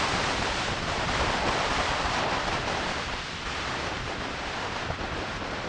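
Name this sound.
wind noise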